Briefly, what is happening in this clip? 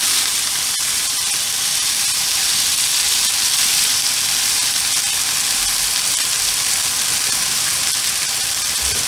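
Minced-meat burger kebab patties sizzling steadily in a hot, lightly oiled ridged grill pan.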